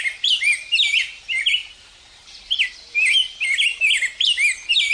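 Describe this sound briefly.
Male rose-breasted grosbeak singing rapid, warbled phrases.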